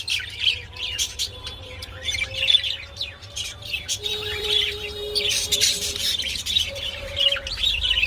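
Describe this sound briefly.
Budgerigars chattering continuously in a fast stream of short, high chirps and warbles while a pair mates on the perch.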